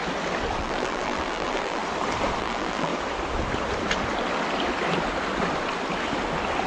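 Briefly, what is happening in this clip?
Shallow river water rushing over a stony bed close by, a steady rush.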